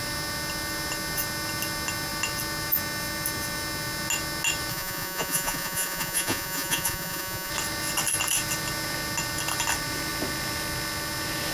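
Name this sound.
glass engraving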